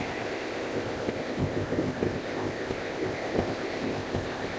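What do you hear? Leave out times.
Ocean surf breaking and washing up a sandy beach: a steady rush of waves and foam that swells a little now and then.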